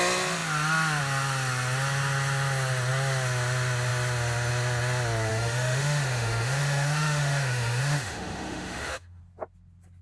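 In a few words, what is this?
chainsaw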